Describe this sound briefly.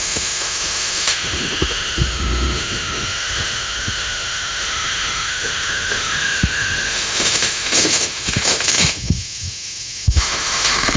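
Battery-powered Thomas & Friends TrackMaster toy engines, their small electric motors whirring and gears grinding as two engines push head to head on plastic track. Clusters of sharp clicks and rattles come in several times, and the running sound drops out briefly a few times.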